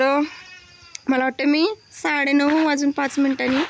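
A woman's voice speaking in long, drawn-out phrases.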